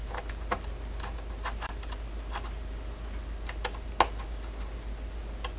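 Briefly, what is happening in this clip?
Small irregular clicks and ticks of a hex key turning the screws of a Creality Ender 3 belt tensioner, starting them into their T-nuts.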